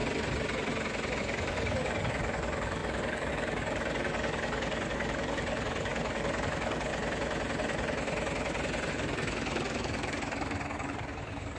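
Dump truck's diesel engine running steadily at idle.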